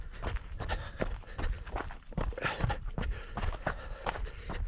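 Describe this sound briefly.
Mountain bike descending fast over loose gravel singletrack: tyres crunching and the bike rattling and knocking over stones in a dense, irregular stream of clicks, with a constant low wind rumble on the microphone.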